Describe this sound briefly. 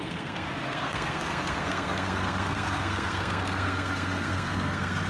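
Model trains running on a large model railroad layout.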